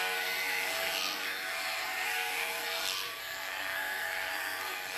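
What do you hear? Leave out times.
CODOS electric pet clipper with a 13 mm ceramic blade running with a steady buzz while it shears through a dog's long coat.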